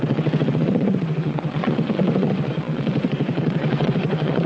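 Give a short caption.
Trials motorcycle engine running at low revs with a rapid, even exhaust beat as the bike is ridden slowly over rocks.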